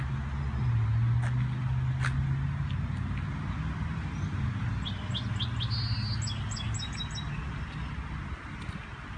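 A small bird chirps a quick run of short, high notes about halfway through, over a steady low vehicle hum that is loudest in the first few seconds and then fades.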